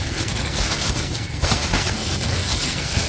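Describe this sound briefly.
Soft white paper wrapping rustling and crinkling as hands pull it off shipped succulent cuttings.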